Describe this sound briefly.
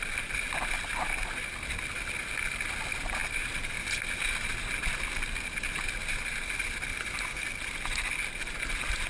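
Mountain bike rolling down a loose, rocky gravel trail: a steady rush of tyre and ride noise with scattered knocks and rattles from the bike going over stones.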